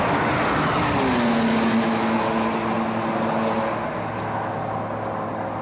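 Ferrari 599 GTB Fiorano's V12 engine passing by at speed. Its note drops in pitch as the car goes past, about a second in, then fades slowly as it pulls away.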